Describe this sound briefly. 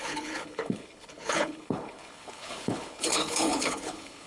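Clams simmering in tomato sauce in an iron frying pan, with tongs clinking against the clam shells and the pan.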